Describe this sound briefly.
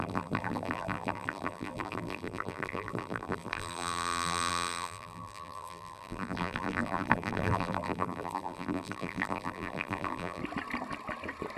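Scuba diver breathing through a regulator underwater.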